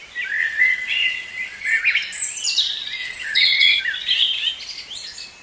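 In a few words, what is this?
bird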